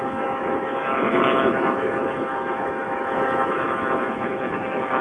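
Paramotor trike's Vittorazi Moster single-cylinder two-stroke engine and propeller running steadily in cruise flight. It is heard thin and muffled through a Bluetooth headset microphone.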